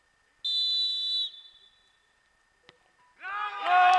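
A referee's whistle blown once, a shrill steady note lasting just under a second, signalling the free kick. About two seconds later the ball is struck with a single short thud, and players' shouts rise loudly near the end.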